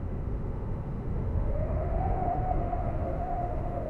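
A single long, wavering droning tone that rises in pitch about one and a half seconds in and then holds, over a low rumble.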